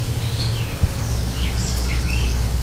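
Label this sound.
birds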